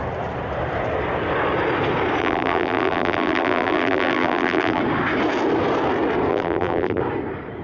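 Jet engines of NASA's F-15 and F/A-18 passing together in formation, a loud rushing noise that builds to a peak and then drops off sharply near the end.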